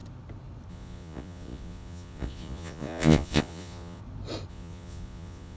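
Wires and electrical tape being handled and wrapped: a few sharp clicks and crackles just past the middle, the loudest about three and a half seconds in, then a brief rustle.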